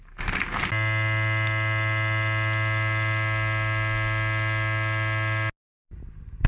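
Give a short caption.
Plastic vacuum-seal bag crinkling as a bone-in ribeye steak is pushed into it.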